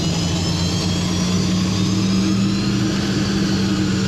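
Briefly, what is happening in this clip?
Yak-42D's tail-mounted Lotarev D-36 turbofan heard from the cabin beside it: a steady low hum with a faint high whine.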